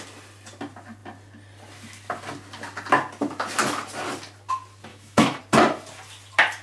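Irregular clicks and knocks of hard plastic as a screwdriver prises at a pressure washer's wheel and the wheel is worked off its axle, the two loudest knocks close together a little past halfway.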